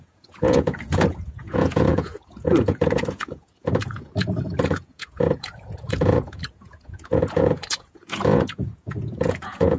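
Short bursts of a man's voiced mouth noises as he chews grilled squid, coming once or twice a second.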